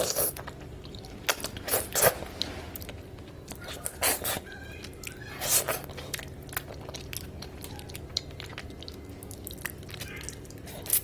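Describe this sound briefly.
Close-miked eating by hand: chewing and wet mouth smacks over rice and curry, with fingers squishing and mixing rice in the gravy on the tray.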